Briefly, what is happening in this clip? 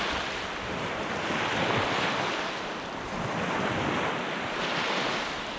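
Small Gulf of Mexico waves breaking and washing up a sandy beach.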